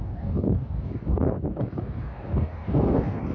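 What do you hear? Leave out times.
Wind buffeting the microphone.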